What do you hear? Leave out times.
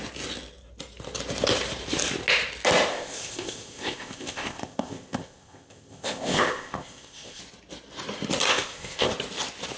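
Packing tape being slit with a knife and ripped off a small cardboard box, with scraping and rustling of the cardboard, in a run of short strokes.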